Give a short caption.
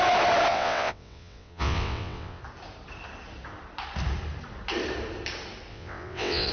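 Celluloid-type table tennis ball clicking off bats and table in quick rallies.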